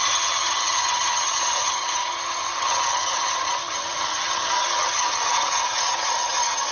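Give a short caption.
Chicago Electric reciprocating saw running steadily as its blade cuts through the steel exhaust pipe at the muffler, a high motor whine over the rasp of the blade on metal.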